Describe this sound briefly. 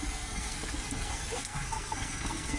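Water running from a garden hose spray nozzle onto a poodle's legs and the wet concrete under it, a steady hissing spray with splashing as the dog is rinsed.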